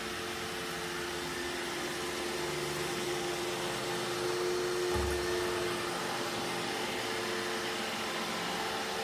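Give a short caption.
iRobot Roomba e5 robot vacuum cleaning a wooden floor: a steady two-note motor hum over an even suction rush.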